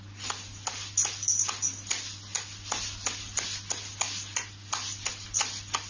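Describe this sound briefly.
A run of sharp, dry clicks made off-camera to hold the kittens' attention.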